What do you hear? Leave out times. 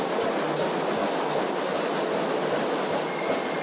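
A school drum and lyre corps playing loudly.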